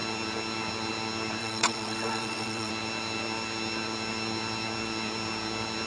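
Steady electrical hum with faint steady whining tones, and a single computer mouse click about two seconds in.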